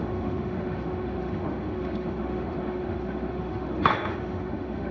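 Thick channa masala (chickpea curry) bubbling in the pan just off the boil, over a steady low hum. There is one sharp clink about four seconds in.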